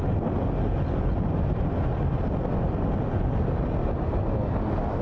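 Steady, loud rumble of wind and road noise on an action camera's built-in microphone, riding a motorcycle at speed.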